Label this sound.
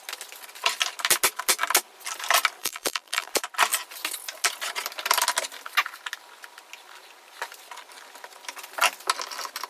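power tool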